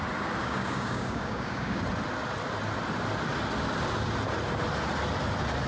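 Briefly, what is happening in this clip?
Road traffic passing.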